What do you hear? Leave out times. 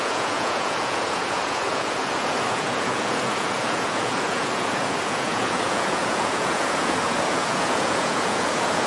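Goshen Prong, a rocky mountain stream, rushing over rapids and small cascades.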